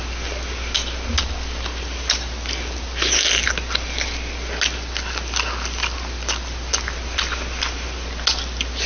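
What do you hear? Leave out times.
Close-up eating sounds: a person biting and chewing barbecued pig's trotter (jokbal) off the bone, with many short wet clicks and smacks and a few longer, louder bites.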